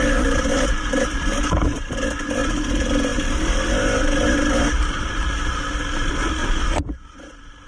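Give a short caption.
Dirt bike engine revving up and down under changing throttle while riding a rough trail.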